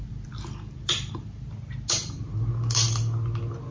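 Close-up eating of snow crab meat: a few sharp, crisp mouth clicks and smacks about a second apart.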